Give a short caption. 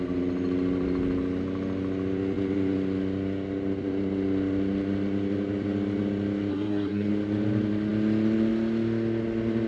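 MV Agusta Dragster 800 RR three-cylinder engine through a Fresco Trio Corse exhaust with dB-killer, running at a steady cruising speed.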